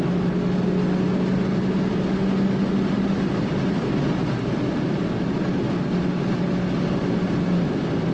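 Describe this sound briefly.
Big-turbo, 300+ hp Ford Fiesta ST engine driven hard on track, heard from inside the cabin.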